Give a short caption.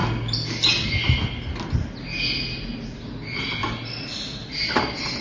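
Lovebirds chirping: a rapid run of short, high chirps, with a few sharp clicks among them.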